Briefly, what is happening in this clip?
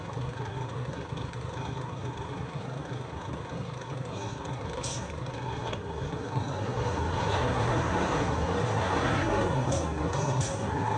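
Nissan Diesel city bus's diesel engine heard from the cabin floor.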